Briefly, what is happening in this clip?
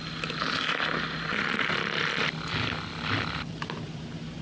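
Handheld battery milk frother whisking milk in a ceramic mug.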